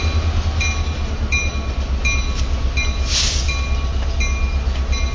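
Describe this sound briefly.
A slow-moving freight train during switching, with a low steady rumble from the locomotive and rolling cars.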